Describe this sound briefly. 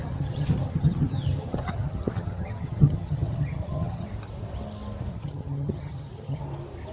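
Scattered bird calls from crows harassing a perched owl.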